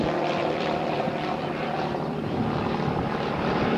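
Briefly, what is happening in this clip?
Hawker Nimrod biplane's Rolls-Royce Kestrel V12 engine running steadily as it flies past overhead.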